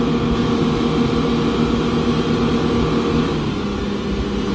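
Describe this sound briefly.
Twin 250 hp outboard engines of a wooden speedboat running steadily at speed.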